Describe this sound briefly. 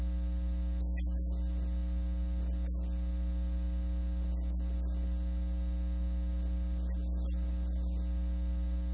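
Steady electrical mains hum with a buzz of higher overtones, unchanging throughout.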